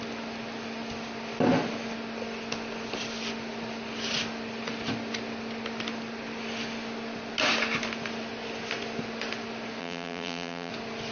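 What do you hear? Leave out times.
Small screwdriver scraping and tapping against a Lenovo IdeaPad S10-3s netbook's plastic case, pushing the keyboard free from underneath.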